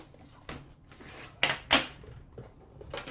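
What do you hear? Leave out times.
Irregular clicks, taps and light knocks of a metal Upper Deck The Cup card tin being handled and opened, the lid coming off and the boxed cards taken out, with a sharper knock now and then.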